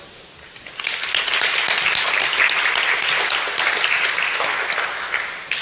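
Audience applauding, starting about half a second in, with a few sharp individual claps standing out over the rest and dying away near the end.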